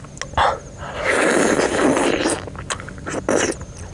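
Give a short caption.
Close-up eating sounds of a man chewing soft mangosteen flesh: scattered wet smacks and mouth clicks.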